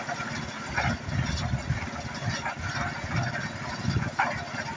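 Cement mixer running: a steady low motor drone with irregular clattering on top.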